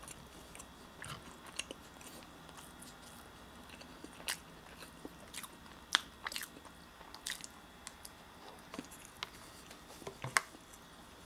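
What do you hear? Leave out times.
Close-miked chewing and wet mouth sounds of eating soft chocolate cake, with many short sharp clicks scattered through.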